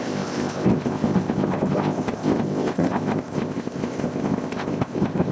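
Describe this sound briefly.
Racing go-kart engines heard from an on-board camera at speed.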